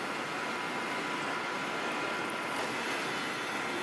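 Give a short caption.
Steady loud din of an MgO board production line, with a few sharp metallic knocks and clanks.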